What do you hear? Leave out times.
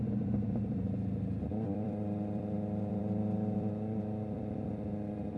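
Kawasaki Ninja ZX-4RR's inline-four engine through an SC Project exhaust.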